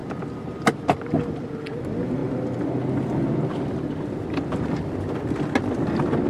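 Car engine and road noise heard from inside the cabin as the car drives off, slowly getting louder as it picks up speed. Two sharp clicks sound about half a second in.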